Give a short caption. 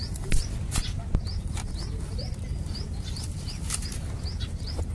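Small birds chirping over and over.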